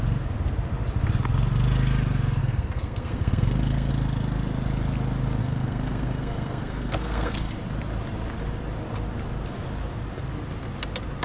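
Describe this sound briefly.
A motor vehicle engine running over a steady rush of road noise.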